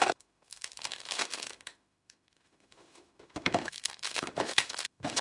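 Paper or plastic cube packaging crinkling as it is handled and unwrapped, in three spells of rustling with short quiet gaps between them.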